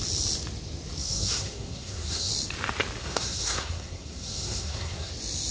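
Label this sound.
insect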